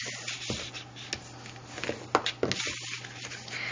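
Sheet of A4 cardstock rustling and sliding as hands turn it round on a mat, with a few light taps.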